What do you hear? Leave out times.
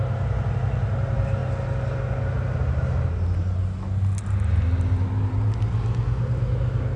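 Heavy diesel engines of dump trucks and bulldozers running under load, the engine note stepping up and down several times as they rev and ease off.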